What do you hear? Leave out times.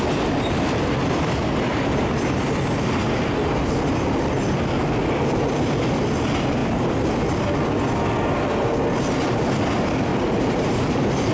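Freight train of autorack cars rolling past close by: a loud, steady rumble of steel wheels on the rails, with clickety-clack as the wheels cross rail joints.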